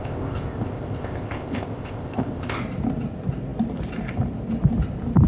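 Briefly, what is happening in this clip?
Cheesecloth bundle of wax cappings squeezed in gloved hands, with faint crackling and squishing.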